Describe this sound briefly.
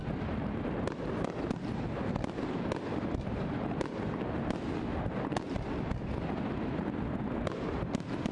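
Aerial firework shells bursting in a dense, unbroken barrage of booms and many sharp cracks.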